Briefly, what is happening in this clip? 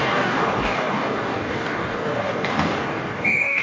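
Ice hockey rink noise, with skates on the ice and a few sharp knocks of sticks and puck.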